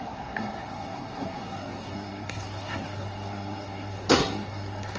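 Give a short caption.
Wire whisk beating a thin flour batter in a plastic bowl, over the steady hum of a running bakery dough mixer.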